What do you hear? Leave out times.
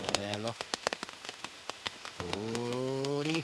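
Heavy rain falling through woodland: a steady hiss with a dense scatter of sharp drop hits close by.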